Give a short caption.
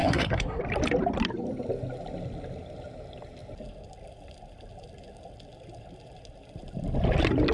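Scuba regulator breathing heard underwater.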